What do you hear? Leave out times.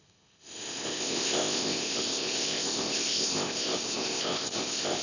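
A few knocks and clinks.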